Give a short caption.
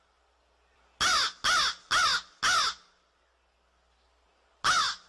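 Crows cawing loudly. The caws come in quick bursts of four or five with short pauses between.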